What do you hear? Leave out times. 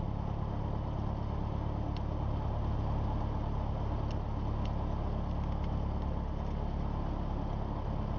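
Cessna 172's piston engine idling steadily at low power.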